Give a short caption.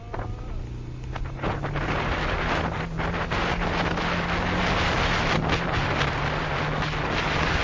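Royal Enfield Himalayan's single-cylinder engine running as the motorcycle rides along, with wind buffeting the microphone.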